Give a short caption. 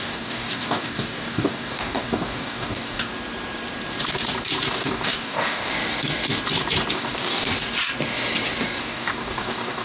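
A small hand carving tool scraping and cutting into pumpkin flesh as a face is sculpted, in irregular clicks and short scrapes that come in clusters with pauses between.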